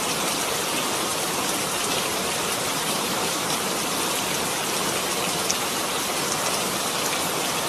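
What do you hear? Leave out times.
Steady rain falling: an even, unbroken hiss with a few faint drop ticks.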